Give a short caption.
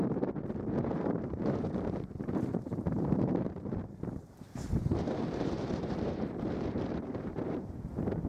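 Strong wind buffeting the camera microphone in gusts, a loud low rumble that briefly drops away a few times.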